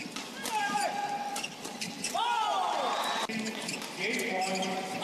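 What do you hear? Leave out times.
Badminton rally on an indoor court: repeated sharp racket hits on the shuttlecock and squealing shoe squeaks on the court floor, over crowd noise and shouts.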